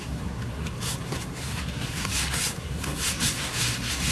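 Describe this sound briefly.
Cardboard baseball cards being thumbed through by hand: a fairly faint, uneven run of quick flicks and rubs as card after card slides off the stack.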